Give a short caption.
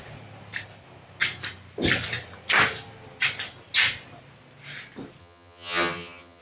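A cow feeding with its head in a plastic barrel: irregular sharp knocks and clicks.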